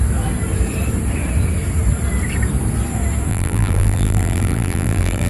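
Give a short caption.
Outdoor background sound: a steady low rumble with a few faint bird chirps.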